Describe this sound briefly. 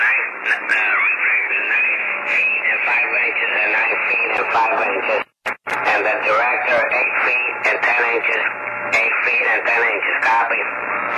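A voice received over a CB radio on lower sideband, thin and muffled with no highs, talking steadily but too garbled to make out.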